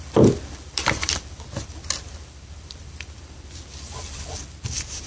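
A single sharp knock a little under half a second in, as a small plastic spray bottle is set down on a tabletop, followed by a few faint taps and rustles of hands on the table. Then mostly quiet.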